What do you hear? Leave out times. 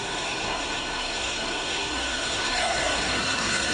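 Vacuum emulsifying mixer running empty, its motor-driven high-shear homogenizer giving a steady hum with several whining tones on top.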